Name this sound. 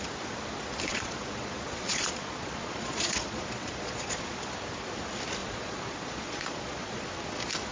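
tortoise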